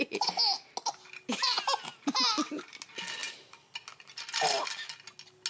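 Baby laughing while being tickled on the belly: a quick run of short laugh pulses at first, then high squealing laughs and one more burst near the end.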